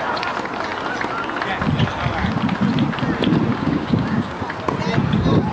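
Indistinct, muffled talking close by, strongest from about two seconds in, with faint scattered clicks in the background.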